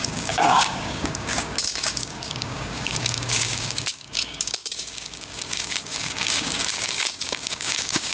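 Bubble-wrap packaging crinkling and crackling irregularly as it is unwrapped by hand, with a short lull a little before halfway.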